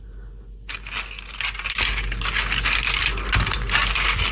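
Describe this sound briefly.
Small plastic dolls and their moulded plastic clip-on dresses being handled.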